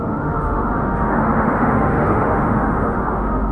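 Road traffic: a vehicle passing close by, its rushing tyre and engine noise swelling to a peak about one and a half seconds in, then fading.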